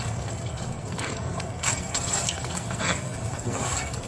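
Beaten eggs frying in hot oil in an iron pan, a steady sizzle with scattered sharp crackles and pops.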